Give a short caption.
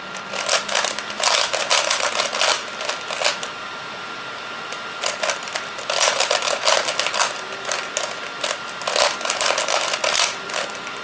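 A plastic 3x3 Rubik's cube being turned by hand, its layers clicking and clacking in quick bursts of moves separated by short pauses.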